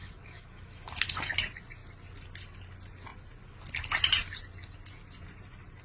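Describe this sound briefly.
Water splashing and dripping in a large stainless steel bowl as a duck dabbles its bill in it and a cat drinks from it, in three short bouts of wet clicks.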